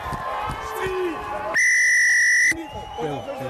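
Rugby referee's whistle blown once in a single steady blast of about a second, halfway through, the loudest sound here, over commentary and light crowd noise.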